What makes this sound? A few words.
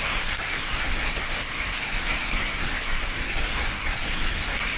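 rain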